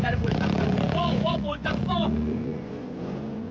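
Voices talking over a vehicle engine idling with a steady low hum, which fades slowly in the second half.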